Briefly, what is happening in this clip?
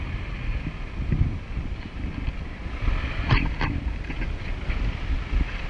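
Heavy machine's diesel engine running steadily, a low rumble.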